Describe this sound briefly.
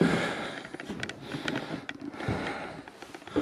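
Footsteps on old wooden stairs.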